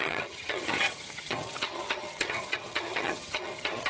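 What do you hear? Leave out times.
Bacon and eggs sizzling on a flat steel griddle with a steady hiss.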